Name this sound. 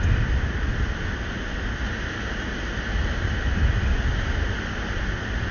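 wind and surf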